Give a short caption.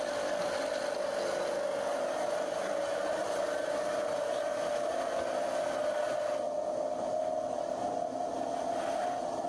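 Bicycle-driven pedal generator rig whining steadily as the bike is pedalled.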